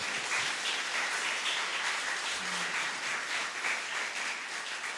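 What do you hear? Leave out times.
Audience applauding.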